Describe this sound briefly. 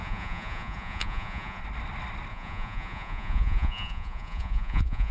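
A mountain bike riding fast over bumpy grass, heard from a helmet camera: wind buffets the microphone with a steady low rumble, and the bike rattles. A few sharp clicks come through now and then.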